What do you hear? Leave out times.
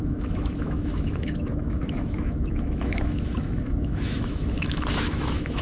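Steady low rumble of wind on the microphone.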